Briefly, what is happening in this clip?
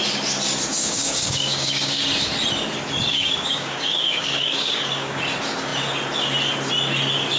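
Many budgerigars chirping and chattering continuously in short, overlapping calls, over a steady low hum.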